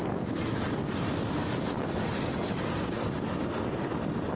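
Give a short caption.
Wind buffeting the microphone over a motorcycle engine running steadily while riding in town traffic.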